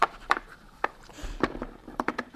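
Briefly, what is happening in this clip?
Blue plastic Nina Ottosson Hide N' Slide dog puzzle being nosed and pawed by a Samoyed: irregular plastic clicks, knocks and scrapes as its blocks slide in their tracks and its pegs rattle.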